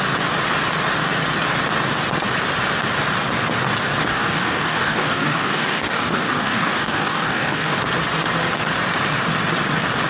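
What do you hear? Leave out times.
Steady rain falling, with scattered sharp drops and drips striking close by.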